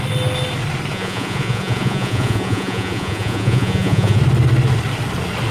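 Chicken pieces deep-frying in a pot of hot oil, bubbling and sizzling steadily over a low, even rumble. The sound swells briefly about four seconds in, as the pieces are turned with chopsticks.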